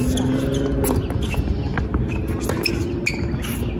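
Tennis rally on a hard court: sharp pops of rackets striking the ball and the ball bouncing, several in all, the loudest a little before and just after the middle.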